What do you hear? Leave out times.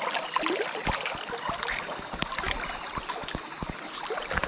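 River water splashing and dripping as a gill net is hauled in by hand, with many small irregular splashes and knocks. A steady high-pitched drone runs underneath.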